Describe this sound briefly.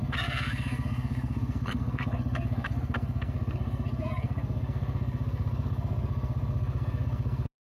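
ATV engines idling steadily with an even pulsing beat.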